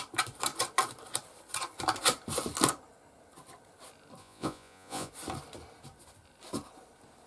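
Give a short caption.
Caucasian shepherd puppy chewing and pushing a hard white toy about on a linoleum floor: irregular clicks, taps and scraping.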